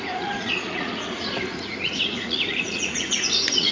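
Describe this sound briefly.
Wild birds chirping and calling outdoors, a short high chirp repeating over and over beneath louder warbled calls.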